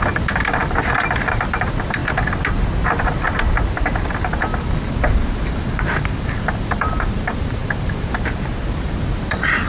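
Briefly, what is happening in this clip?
Irregular small metallic clicks and clinks of hand tools worked on the bolts of a hitch under a snowblower.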